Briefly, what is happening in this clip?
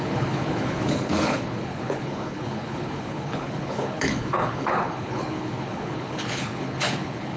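Metal spoon scooping and scraping thick soaked oats in a ceramic bowl, with a handful of sharp clinks of spoon against bowl.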